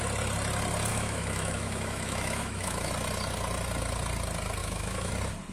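Sonalika tractor's diesel engine running steadily as it hauls a loaded trolley up a rough slope. Near the end the sound drops away briefly, then returns.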